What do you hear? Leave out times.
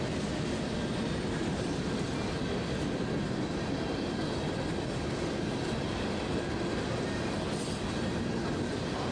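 Coal hopper cars of a freight train rolling past at speed, a loud steady rumble with the wheels clattering over the rail joints.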